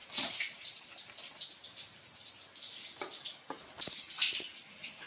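Soft, irregular wet clicks and scrapes of chicken curry being handled: spooned from the pot, then torn apart by hand on a plate.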